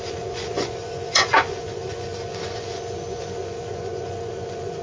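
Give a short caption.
An aluminium speed square and MDF offcuts being handled on a workbench: a few sharp clicks and knocks.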